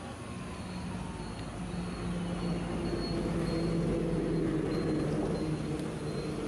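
An engine's steady drone, swelling to its loudest about halfway through and then easing slightly.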